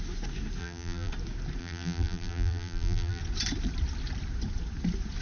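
Wind buffeting a small camera's microphone in an uneven low rumble, with one sharp click about three and a half seconds in.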